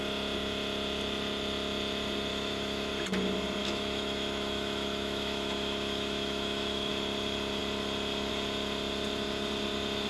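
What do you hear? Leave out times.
Scattered metal clicks and taps as the bung cap on the lid of a steel oil drum is worked open with pliers, over a steady machine hum.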